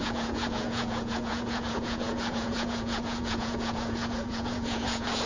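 A detailing mitt scrubbing quickly back and forth on a car's headlight and bumper, a steady rhythmic rubbing of several strokes a second, over a faint steady hum.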